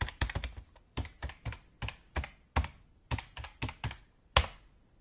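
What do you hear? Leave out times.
Rapid typing on a computer keyboard: flurries of quick key clicks with short pauses between them, and now and then a single louder keystroke.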